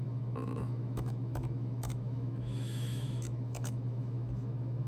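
Computer keyboard keys tapped one at a time, a handful of separate light clicks, over a steady low hum, with a brief soft hiss near the middle.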